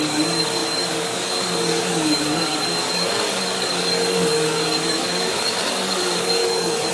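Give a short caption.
Bissell upright vacuum cleaner running on a thick rug, with a steady high whine over its motor hum.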